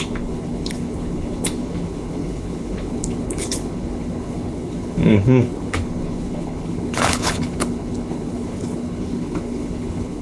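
Someone chewing a mouthful of chicken burger, with scattered small wet mouth clicks over a steady low hum. A single word is spoken about five seconds in, and there is a short breathy puff a little later.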